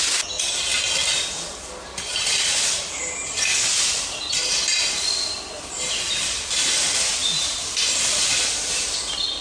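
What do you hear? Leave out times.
Dry leaf litter on the forest floor being scraped and shoved aside in several bouts, first with a branch and later with a shovel. Small birds chirp between the scrapes.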